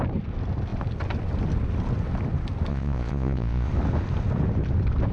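Wind buffeting the microphone as a mountain bike rides down a loose gravel track, with a steady roar of tyres rolling over the stones and many small clicks and rattles throughout.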